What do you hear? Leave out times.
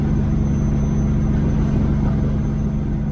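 Kenworth W900 semi truck's diesel engine running steadily at highway speed.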